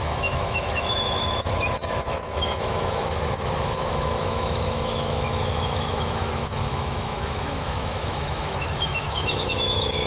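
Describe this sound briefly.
Birds chirping with short, high, scattered calls over a faint steady hiss.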